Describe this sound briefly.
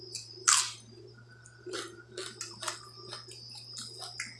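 Close-up eating sounds.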